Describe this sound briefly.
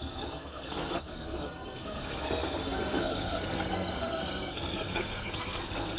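RC rock crawler's electric motor and gearbox whining as it crawls up rock, the pitch rising and falling with the throttle, over a steady high-pitched whine.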